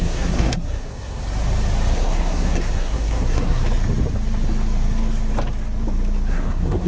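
A 2019 Jeep Wrangler Rubicon crawling over rocks directly above, its engine running steadily with a deep rumble. Scattered clicks and knocks of stones under the tyres are heard through it.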